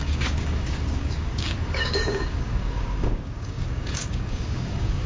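Scattered metallic clinks and knocks of hand work on a travel trailer's wheel and its jack and lug hardware during a tire change, a few seconds apart, over a steady low rumble.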